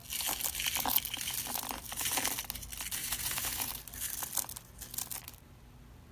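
A small plastic bag of amazonite chips crinkling and rustling as the chips are shaken out of it, stopping about five and a half seconds in.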